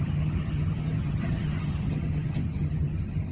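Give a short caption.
Freight train cars rolling past and moving away.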